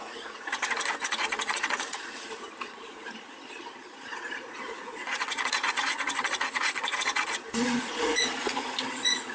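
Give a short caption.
A wooden spatula stirring and scraping dry semolina around a nonstick pan as it is dry-roasted, in three bursts of gritty scratching.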